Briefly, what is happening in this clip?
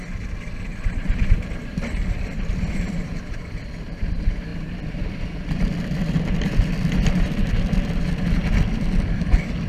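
Gravity luge cart rolling fast down an asphalt track: a steady rumble of its wheels on the pavement that swells and dips a little.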